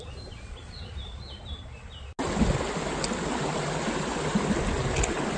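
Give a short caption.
Shallow stream running over stones.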